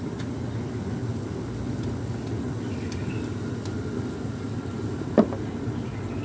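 Wooden spoon stirring sliced bitter melon and shrimp in a metal wok, with a few light clicks over a steady low rumble, then one sharp knock about five seconds in as the spoon is tapped on the pan.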